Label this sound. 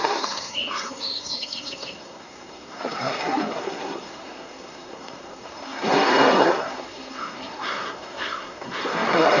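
waves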